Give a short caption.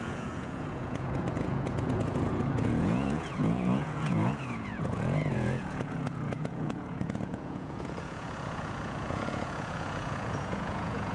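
Trials motorcycle engines running and revving in short, sharp bursts, the pitch sweeping up and falling back as the bikes are blipped and throttled over steep sections; several bikes one after another.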